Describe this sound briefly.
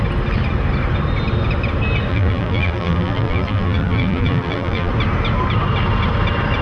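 A flock of waterbirds calling: many short, repeated calls overlapping in a busy chorus over a steady low rumble.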